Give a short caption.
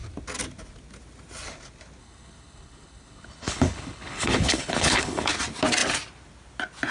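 Paper being handled: a printed sheet and a stapled manual booklet rustling and crinkling in short bursts, a few single ones first.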